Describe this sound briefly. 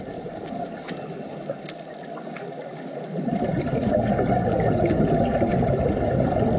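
Muffled underwater rushing from a scuba diver's regulator and exhaled bubbles.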